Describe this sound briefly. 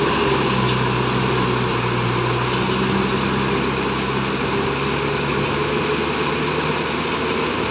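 Kubota M6040SU tractor's diesel engine running steadily under load while its rear rotavator churns through flooded mud, getting slightly quieter as the tractor moves away.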